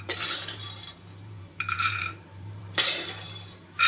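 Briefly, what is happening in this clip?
Steel ladle scraping and clinking against a metal kadhai as dry-roasted peanuts are scooped out, the nuts rattling against the metal: about a dozen short, sharp clinks, several with a ringing tone. A low steady hum runs underneath.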